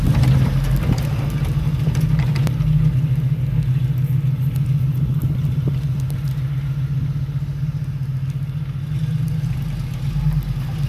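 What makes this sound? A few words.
truck engine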